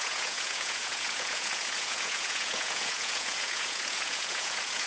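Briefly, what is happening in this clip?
Small waterfall: a thin stream of water falling over rock ledges and splashing onto the rocks below. A steady, hissing rush of water with many small close-up splashes pattering through it.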